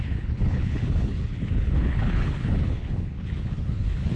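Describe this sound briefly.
Wind buffeting the GoPro's microphone.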